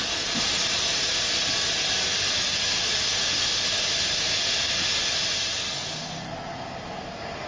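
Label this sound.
steam locomotive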